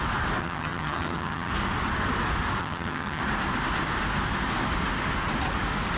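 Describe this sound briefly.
Light rain: a steady hiss with many scattered drops ticking close by, over a low hum of city traffic.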